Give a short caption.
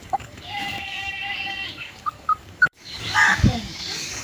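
Mostly quiet.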